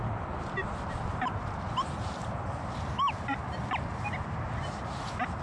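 Birds calling: short calls scattered through, the loudest a little past halfway, over a steady low background noise.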